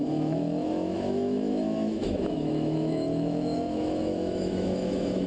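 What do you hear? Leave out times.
Mk2 Lotus Cortina's Lotus-Ford twin-cam four-cylinder engine at full throttle on a hillclimb run, recorded on board.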